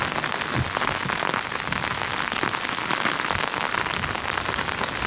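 Steady rain, with an irregular patter of drops.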